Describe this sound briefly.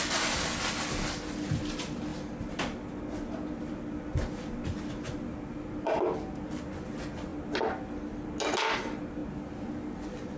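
Handling of a plastic airliner desk model and its packaging.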